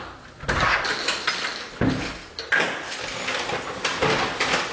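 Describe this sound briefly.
Keys jangling and clicking in a front-door lock.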